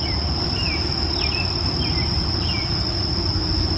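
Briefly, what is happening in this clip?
Steady high-pitched insect chorus, crickets or katydids, droning without a break, with scattered short bird chirps and a low background rumble.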